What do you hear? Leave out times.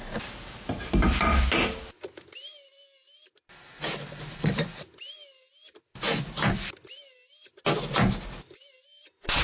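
Timber and hand tools handled on a wooden workbench: scattered knocks, taps and scrapes as a steel square and boards are set down and moved.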